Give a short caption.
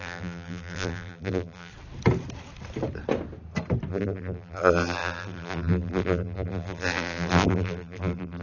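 A conventional fishing reel being cranked to reel in a hooked fish. The reel and rod handling make many irregular clicks and knocks, a few of them louder.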